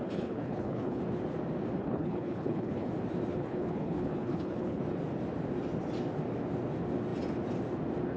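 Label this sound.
welding arc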